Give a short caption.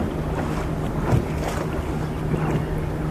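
A boat motor running steadily with an even low hum, under water lapping against an aluminum fishing boat's hull, with a few small knocks on the boat.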